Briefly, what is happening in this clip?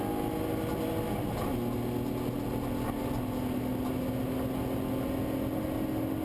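BMW E36 323ti's straight-six engine heard from inside the cabin, accelerating hard.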